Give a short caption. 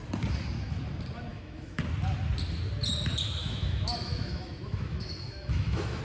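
Basketball bouncing on a hardwood gym floor in a large echoing hall.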